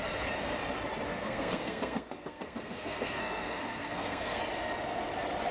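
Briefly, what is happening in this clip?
Amtrak passenger train of Superliner bilevel cars passing at speed.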